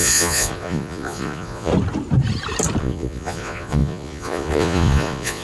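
Small boat on open water during a fish fight: water slapping the hull and wind on the microphone, with a short loud rasping burst right at the start and scattered low thuds and clicks as the spinning reel is worked against a hard-pulling fish.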